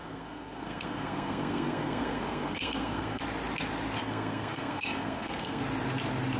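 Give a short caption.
Scattered sharp clicks and light metallic clinks of a metal carabiner keychain clip being handled and clipped onto a plastic fidget toy, over a steady background hiss.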